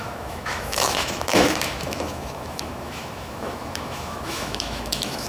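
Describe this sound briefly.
Avery Dennison gloss gray vinyl wrap film crinkling and rustling as it is handled and laid over a car hood.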